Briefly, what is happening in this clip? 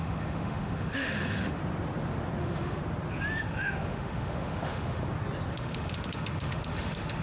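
Outdoor city ambience: a steady low rumble.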